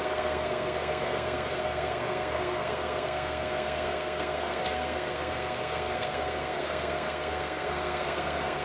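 HP Pavilion A1210N desktop PC's cooling fans running steadily: an even whir with a few held tones over a low hum that pulses two to three times a second. A few faint clicks come in the second half.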